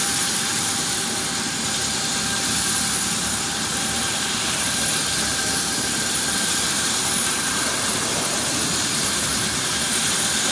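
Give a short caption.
Airbus AS350 Écureuil helicopter running on the ground, a steady turbine whine over the rotor noise.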